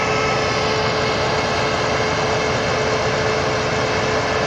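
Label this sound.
diesel locomotive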